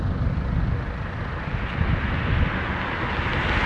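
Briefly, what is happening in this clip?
Outdoor airfield background: a steady low rumble.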